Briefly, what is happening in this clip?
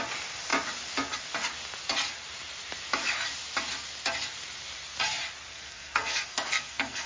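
Metal spatula chopping and scraping ribeye, pepperoni, salami and onions on a hot Weber flat-top griddle, with rapid irregular clacks of steel on the griddle plate over a steady sizzle of frying in beef fat.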